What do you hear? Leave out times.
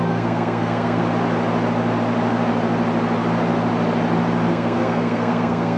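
A running machine makes a steady motor hum over an even rushing noise, with no pauses.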